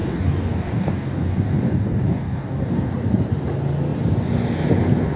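City street traffic: vehicle engines humming low and tyres on the road in a steady wash of noise.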